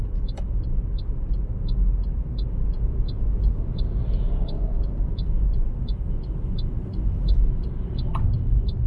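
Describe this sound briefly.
A car driving along the road: a steady low rumble of tyre and engine noise.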